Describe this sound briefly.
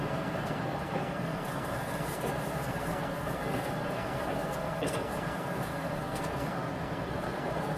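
Keisei Skyliner train running at speed, heard from inside the passenger car: a steady rumble of wheels and running gear, with a few faint clicks now and then.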